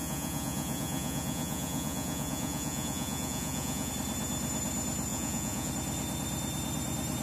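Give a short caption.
Candy front-loading washing machine in its final spin, the drum turning at high speed with a steady motor hum.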